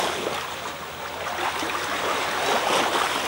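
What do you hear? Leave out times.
Steady rushing of water in a shallow rocky pool, with light splashing from a spotted seal pup swimming at the surface.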